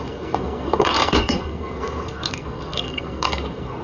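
Chicken eggs cracked on a ceramic bowl and their shells pulled apart, sharp clicks with the loudest cluster about a second in, then a few lighter taps and clicks of shell.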